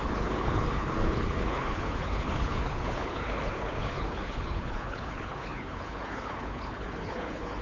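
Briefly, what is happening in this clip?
Red electric regional train pulling away, its rumble and motor hum fading steadily as it recedes.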